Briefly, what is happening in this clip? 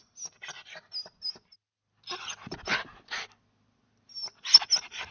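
Staffordshire bull terrier whining in many short, high-pitched whimpers in quick succession, with breathy huffs between them: eager whining at a lizard out of its reach.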